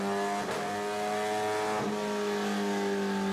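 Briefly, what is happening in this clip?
The inline-four engine of a first-generation MV Agusta F4 750 runs at a steady idle.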